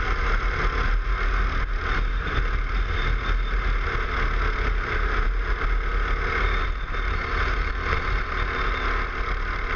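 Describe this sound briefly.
Go-kart engine running at speed, heard onboard with wind rush and a steady low rumble.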